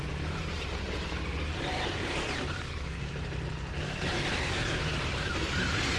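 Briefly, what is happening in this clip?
KTM 790 Adventure R's parallel-twin engine running while the bike is ridden on a dirt trail, its pitch rising and falling with the throttle.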